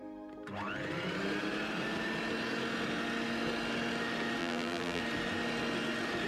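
Electric hand mixer switching on about half a second in, its whine rising quickly as the motor spins up, then running steadily as its beaters blend flour into cake batter.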